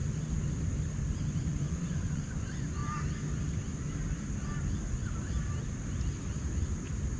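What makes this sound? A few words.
birds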